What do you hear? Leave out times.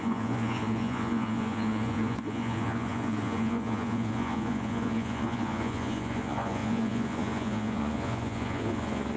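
Philippine Navy AW159 Wildcat helicopter running on its pad.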